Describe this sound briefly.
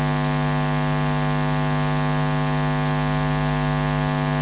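Steady electrical mains hum in the sound system: a low buzz with many evenly spaced overtones, unchanging in level.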